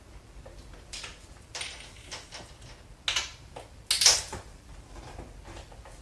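Pella fibreglass window sash being pivoted upright and pushed into its frame: a few short scrapes and knocks, the loudest about four seconds in, against near silence.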